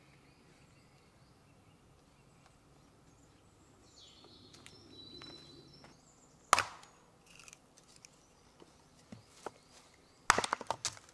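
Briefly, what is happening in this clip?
Firewood being split into kindling with a sheath knife on a wooden chopping stump.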